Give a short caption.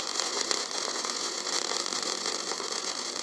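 MIG (gas metal arc) welding arc running continuously while a bead is laid, a steady crackling sizzle with no breaks.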